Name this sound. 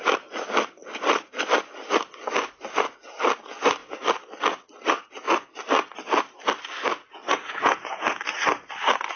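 ice chewing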